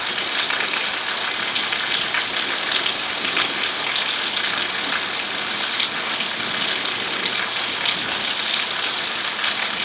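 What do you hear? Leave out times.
Steady rain falling, a dense hiss of drops.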